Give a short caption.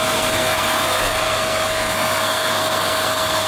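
Dyson DC11 canister vacuum cleaner switched on, its motor quickly rising to a steady high whine over a rush of airflow.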